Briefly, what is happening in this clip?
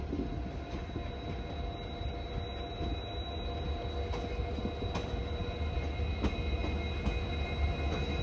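Passenger train coaches rolling over the rails at low speed as the train comes into the station: a steady rumble with scattered clicks over rail joints and points.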